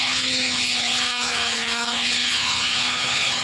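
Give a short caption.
Cox Black Widow .049 glow engine on a radio-control model plane in flight, running at high revs with a high-pitched whine.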